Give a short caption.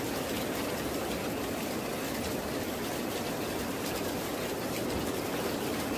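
Heavy rain falling steadily on dense foliage, an even, unbroken hiss.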